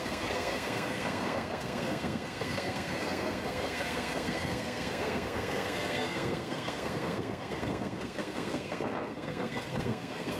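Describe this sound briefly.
Freight train of loaded flatcars rolling steadily past at close range: a continuous rumble of steel wheels on rail with a running clickety-clack over the rail joints.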